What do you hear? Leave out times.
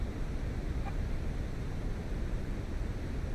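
A steady, even rushing noise, heaviest in the low end, with no clicks, tones or rhythm standing out.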